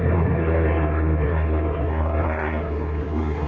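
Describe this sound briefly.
Propeller engines of small aerobatic display planes droning overhead.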